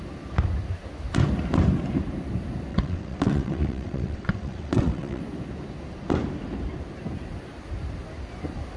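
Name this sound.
fireworks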